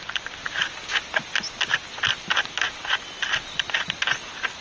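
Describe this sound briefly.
Ratchet wrench tightening a bolt through a wooden post: a string of sharp single clicks.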